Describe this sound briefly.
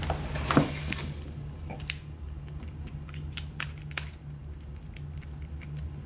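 Clear plastic wrapping crinkling and tearing as it is cut with scissors and stripped from a wristwatch and its strap, in scattered bursts with sharp clicks.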